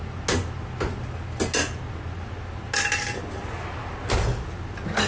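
Dishes and cookware being handled, knocking and clinking together: about seven separate clicks and knocks, one with a short metallic ring about three seconds in and the loudest a heavy thump a little after four seconds, over a steady low hum.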